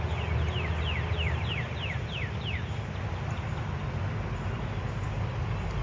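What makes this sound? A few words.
bird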